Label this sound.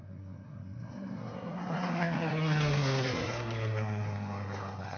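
aircraft engine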